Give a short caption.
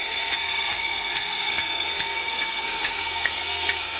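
Rain gun impact sprinkler running.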